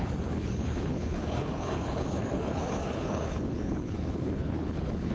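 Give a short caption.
Harbour ferry's engine running steadily under way, a constant low drone mixed with wash and wind noise on the open deck.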